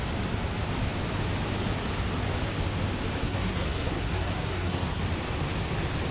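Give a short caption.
Steady rush of churning whitewater at a river standing wave.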